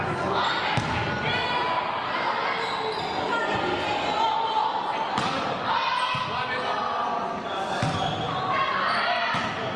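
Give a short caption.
Volleyball being bounced and struck during play, several sharp ball impacts ringing in a large gym, over players' and spectators' voices.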